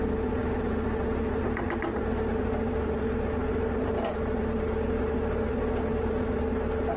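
Steady machine-like hum, with a few light clicks of a spatula against the frying pan: two about one and a half seconds in and one more past the middle.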